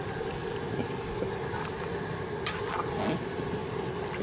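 A large metal pot of chicken korma being stirred with a long paddle: wet stirring, with a few short knocks of the paddle against the pot, over a steady rushing noise.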